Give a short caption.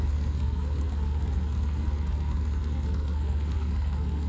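Heavy engine of the crawler tractor hauling the winter freight sleigh train, running steadily with a deep drone.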